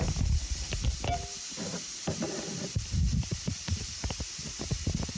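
Handling noise from a phone being propped up on a countertop: a run of light knocks, taps and rubbing close to the microphone that thins out near the end, over a steady faint hiss.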